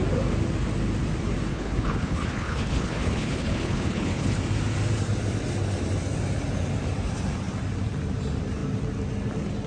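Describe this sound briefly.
Traffic passing on a wet road, including a tractor-trailer going by close: tyre hiss and spray with engine sounds that rise and fall.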